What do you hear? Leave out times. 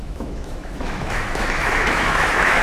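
Concert audience applauding.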